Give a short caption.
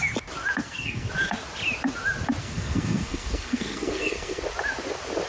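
A cleaver chopping climbing wattle shoots on a wooden board.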